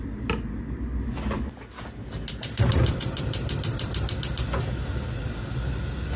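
Gas hob's spark igniter clicking rapidly, about seven clicks a second for two seconds, then a steady hiss as the burner lights.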